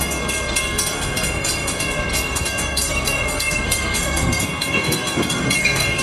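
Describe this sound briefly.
A Metra diesel locomotive and its bilevel commuter coaches run past close by, with a heavy rumble and wheels clicking over the rail joints.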